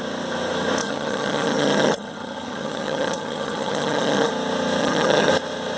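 Clausing 5914 lathe running, its motor and Reeves variable-speed belt drive giving a steady mechanical hum that swells and drops back abruptly several times, as hydraulic fluid is pumped into the drive to spread the sheave plates and raise the speed.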